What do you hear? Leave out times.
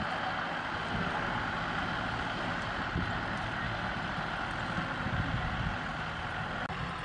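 Kubota M6040SU tractors' diesel engines running steadily as they pull disc harrows through a grassy field.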